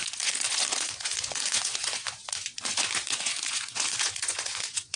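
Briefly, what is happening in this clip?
Clear plastic bags of diamond painting drills crinkling as they are handled and turned over.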